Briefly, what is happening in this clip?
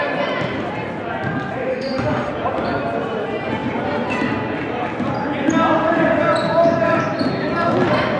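Basketball bouncing on a gymnasium's wooden floor during play, under many overlapping spectators' voices shouting.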